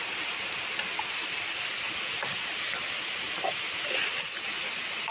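Steady hiss of flowing water, with a few light clinks and knocks of camp cooking gear being handled. The sharpest clink comes about four and a half seconds in.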